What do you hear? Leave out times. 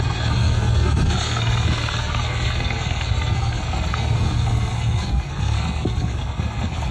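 An old four-wheel-drive tractor's engine running as it drives over a heap of loose dirt.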